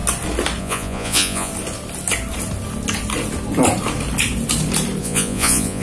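Close-up eating sounds: chewing, lip smacks and crunching of crispy fried chicken wings, as irregular sharp clicks and crackles, with the paper wrapper rustling as it is handled. A short pitched mouth sound that slides down comes about three and a half seconds in.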